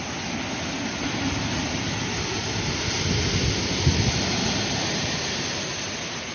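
Hurricane wind and rain: a steady hiss of rain under a rumbling gust of wind that swells to a peak about three and a half seconds in and then eases off.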